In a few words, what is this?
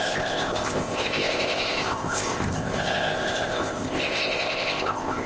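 livestock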